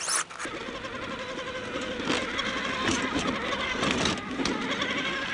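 Scale RC rock crawler's electric motor and gears whining as it climbs over rock, with the tyres scraping and clicking on the stone.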